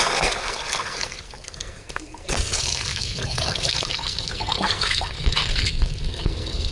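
Water trickling and splashing, with scattered sharp clicks. A steady low rumble comes in about two and a half seconds in.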